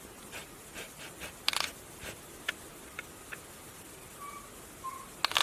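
A cat's paw and claws tapping and scraping against a laptop screen: scattered clicks, with a louder flurry about one and a half seconds in and another near the end.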